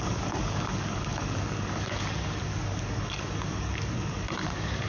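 A pot of fish soup heating on the stove: faint, irregular small clicks and pops over a low steady hum, the water not yet back at the boil after the carrot and onion went in.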